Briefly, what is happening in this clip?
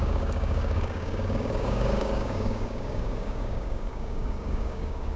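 Motorcycle on the move with heavy wind noise rumbling on the camera microphone.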